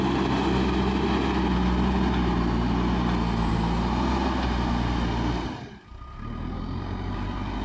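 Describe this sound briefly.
JCB 3DX backhoe loader's diesel engine running under load as it digs and loads soil.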